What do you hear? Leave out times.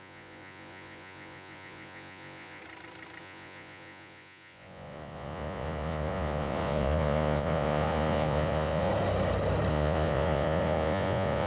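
A heavy 8x8 trial truck's diesel engine runs loud and steady as the truck crawls over loose dirt.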